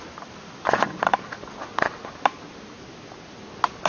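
Scattered light clicks and taps from things being handled on a lab bench, in a few short clusters with quiet between.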